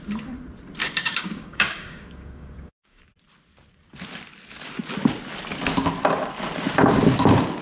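Metal clicks, clinks and rattles of hand tools and bolts on a seat's steel frame as its mounting hardware is tightened. A few clicks come first, then a second of dead silence, then a busier run of sharp metallic clicks, some of them ringing.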